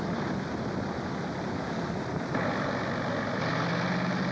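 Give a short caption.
Propeller aircraft engine running.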